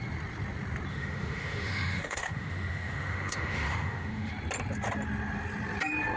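A thin metal rod clinking against a truck's wheel hub: a few sharp metallic taps around the middle, then a quick cluster of clinks near the end that leave a short metallic ring. A steady low rumble runs underneath.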